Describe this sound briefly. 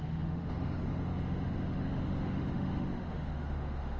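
Car engine and road noise heard inside the cabin while driving, the engine note rising and falling with speed.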